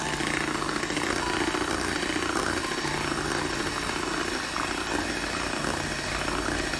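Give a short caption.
Electric hand mixer running steadily, its twin beaters whisking a thick curd and milk-powder batter in a bowl.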